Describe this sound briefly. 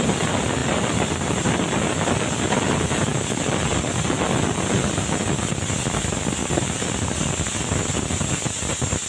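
Pressure cooker whistling.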